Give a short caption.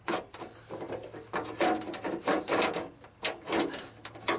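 Irregular metallic clicks, clacks and scraping from a door latch and its linkage rods being worked loose inside a Jeep Wrangler YJ half door, the rods snagging on the latch as it is wiggled.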